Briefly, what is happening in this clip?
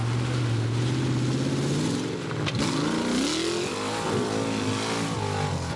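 Off-road 4WD vehicles' engines revving hard, the pitch rising and falling again and again as they climb dirt banks and plough through mud. The sound changes abruptly several times between short clips.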